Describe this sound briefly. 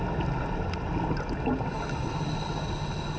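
Underwater on a scuba dive: a steady low engine drone carried through the water over a constant rush of bubbles and water noise.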